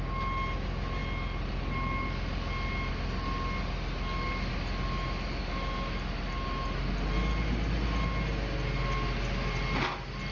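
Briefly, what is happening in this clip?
Wheel loader's diesel engine running steadily as the machine manoeuvres, with its backup alarm beeping in a regular on-off pattern over the engine.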